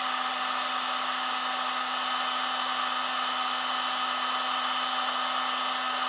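Electric heat gun running steadily, a fan hum and whine under a rush of hot air. It is blowing into a steel drill chuck to warm and expand it before it is tapped back onto the spindle.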